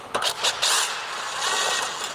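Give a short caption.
TIG welder arc buzzing steadily with a low hum while a stainless-steel downpipe is welded in a jig, with a few sharp clicks.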